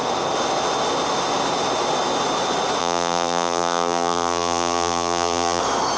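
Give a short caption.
Bridgeport Powerpath 15 CNC lathe spindle running at about 4,270 rpm with a steady multi-tone whine.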